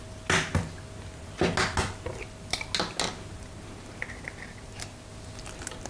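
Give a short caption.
Eggs being cracked on the rim of a plastic mixing bowl and broken open to separate yolks from whites.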